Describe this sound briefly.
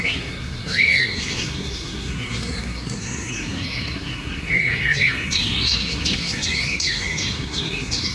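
Many small birds chirping and twittering in quick, overlapping calls, over a faint low hum.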